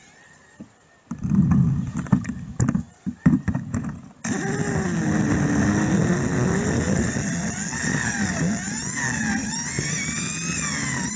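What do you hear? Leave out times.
Two-stroke kart engine: after a quiet stretch with faint engines of passing karts and a few knocks, a loud choppy burst as the engine is started.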